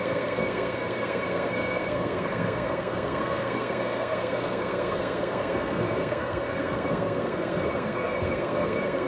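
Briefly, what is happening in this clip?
Carpet extraction machine's vacuum running steadily through the cleaning wand as it is drawn over the carpet: a constant rushing whine with a high steady tone.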